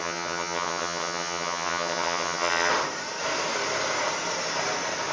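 Electric angle grinder grinding steel, a steady whirring hiss that swells briefly about three seconds in.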